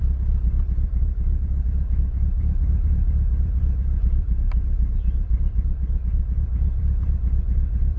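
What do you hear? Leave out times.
Mitsubishi Lancer Evolution VIII's 2.3-litre stroker 4G63 turbocharged four-cylinder idling steadily at about 1000 rpm on E85 soon after a cold start, heard from inside the cabin. The idle is very solid, holding its target without hunting.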